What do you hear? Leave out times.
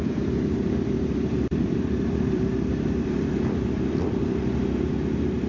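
Several motorcycle engines idling together in a steady, dense rumble.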